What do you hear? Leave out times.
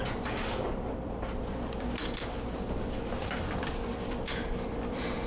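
A hardcover book being handled and leafed through.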